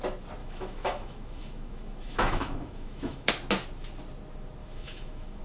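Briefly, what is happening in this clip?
Kitchen rummaging: a kitchen door being opened and shut and things being moved while a condiment is fetched. It is heard as scattered knocks and clunks.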